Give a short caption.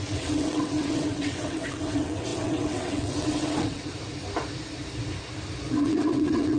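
Binangkal, sesame-coated dough balls, deep-frying in a pot of hot oil.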